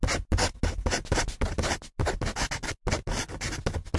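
Pen scratching across paper in quick, irregular writing strokes that stop and start.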